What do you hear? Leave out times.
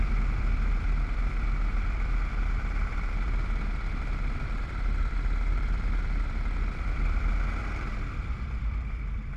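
Small drone's motors and propellers whining steadily, heard from the aircraft itself.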